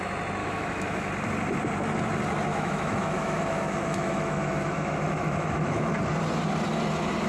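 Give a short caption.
Tracked excavator's diesel engine running steadily, with a higher whine that comes and goes as it works.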